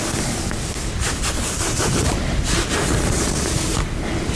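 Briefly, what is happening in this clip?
Back-scratching sounds: continuous soft scratching and rubbing, many short strokes back and forth with small clicks scattered through.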